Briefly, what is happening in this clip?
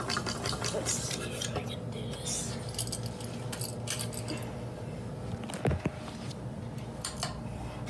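Metal ball pull chains of a Hampton Bay Hawkins ceiling fan jingling and clicking against the fixture.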